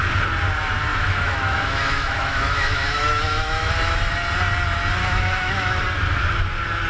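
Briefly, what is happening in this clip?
Rotax Max 125cc two-stroke kart engine at full racing speed, heard onboard.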